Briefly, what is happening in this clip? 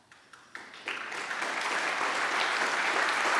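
Audience applauding.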